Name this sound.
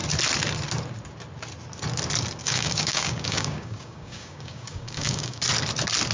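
card pack wrapper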